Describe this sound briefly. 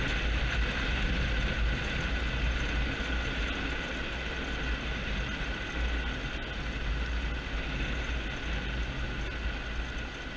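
Engineless soapbox car on a go-kart chassis rolling downhill: steady rolling noise of its slick tyres on rough asphalt.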